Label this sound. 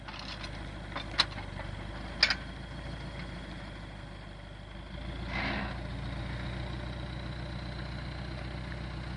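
tractor engine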